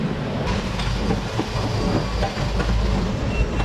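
A steady low mechanical drone of shop machinery, with scattered light metal clicks and clinks as steel plates and a bar clamp are handled.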